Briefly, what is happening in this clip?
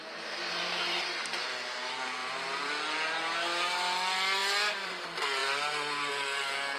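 Rallycross race car engines revving hard, the pitch climbing through each gear and dropping back when the drivers lift, over and over as the cars lap the track.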